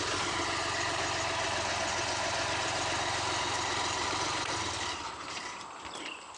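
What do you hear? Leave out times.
JLG 601S boom lift's diesel engine idling steadily.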